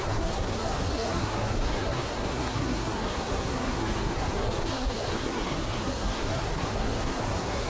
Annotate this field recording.
just a moment on a bench, at the forest edge, a familiar place from times long ago, the old oak tree which was hit by a lightning stroke, listening to the wind and watching the horizon. (Sony PCM D50)